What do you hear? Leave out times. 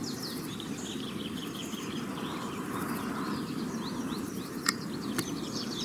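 Songbirds singing in the forest: several phrases of rapid, repeated chirping notes over a steady low background hum.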